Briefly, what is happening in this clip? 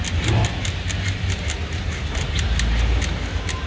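Small knife making grafting cuts into a young papaya trunk.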